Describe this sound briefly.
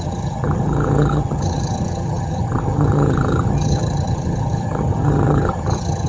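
Domestic tabby cat purring steadily while dozing.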